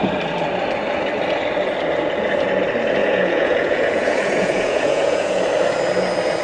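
Model diesel locomotive and its train of open wagons running steadily on the layout track: a continuous running sound of motor and wheels on rail.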